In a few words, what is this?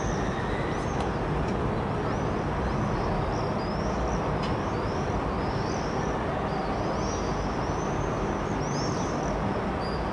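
birds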